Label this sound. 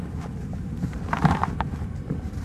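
crumbling dirt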